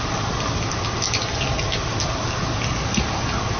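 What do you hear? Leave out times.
Pomeranian gnawing a hard sweet potato and duck meat chew stick: faint, irregular clicks and crunches of teeth on the treat.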